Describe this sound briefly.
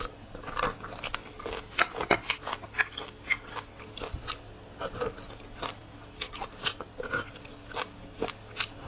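Close-miked eating of bone marrow from roasted bone sections: chewing and sucking at the bone, with many irregular sharp, wet mouth clicks and smacks.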